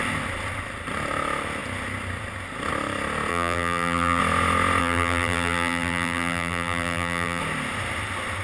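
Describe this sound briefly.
ATV engine being ridden hard along a dirt trail, revving up and falling back again and again, with wind rushing over the helmet-mounted microphone.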